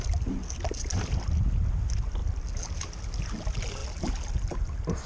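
Wind buffeting the microphone over water sounds around a kayak, with scattered small clicks and splashes.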